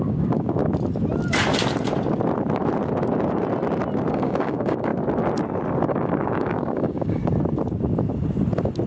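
Wind buffeting the microphone, a steady rough rumble with crackling through it, as the jumper falls and swings on the rope.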